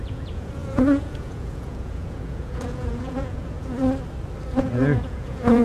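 Honey bees buzzing steadily around an opened hive box as a bee-covered frame is lifted out of the super.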